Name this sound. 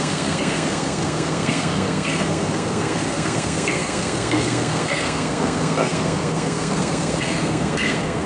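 wok stir-fry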